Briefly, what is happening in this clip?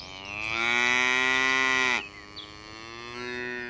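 Beef cattle mooing.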